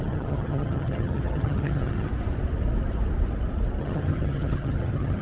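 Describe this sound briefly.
Steady low rumble of wind on the microphone of a moving bicycle, mixed with city street traffic.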